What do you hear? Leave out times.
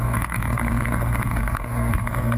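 Jet ski engine running at speed across the water, heard from the handlebars.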